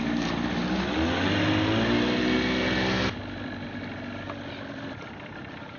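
Small boat's motor running, then revving up with a rising pitch about half a second in as the boat gets under way. About two and a half seconds in it cuts off abruptly to a much quieter, low engine hum.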